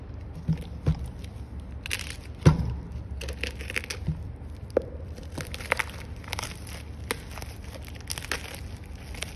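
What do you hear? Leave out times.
A plastic courier mailer bag and the thin plastic wrap inside it are torn open and crinkled by hand, with irregular crackling throughout.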